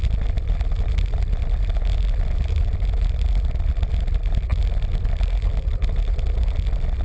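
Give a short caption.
Wind buffeting the microphone of a bicycle-mounted camera while riding, a steady heavy low rumble mixed with tyre and road noise, with a few brief rattles.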